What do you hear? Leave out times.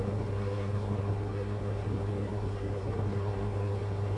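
Steady low hum and hiss inside a car's cabin, with a fainter steady tone above the hum.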